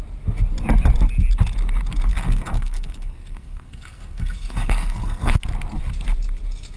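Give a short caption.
Handling noise of an action camera being picked up, turned about and set back down: rubbing and rumble on the microphone with clusters of clatter and knocks.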